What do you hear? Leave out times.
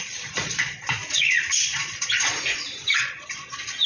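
A flock of budgerigars chattering in many short, high chirps and squawks throughout.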